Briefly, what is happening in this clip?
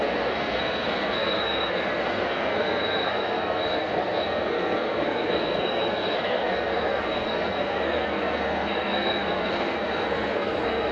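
Airliner engines running steadily: an even, rushing engine noise with a constant high-pitched whine that holds at one level throughout.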